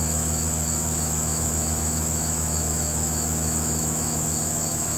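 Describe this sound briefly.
Outdoor insect chorus of crickets.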